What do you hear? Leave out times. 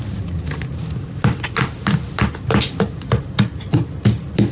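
Foam slime in a plastic tub being poked and pressed with fingers.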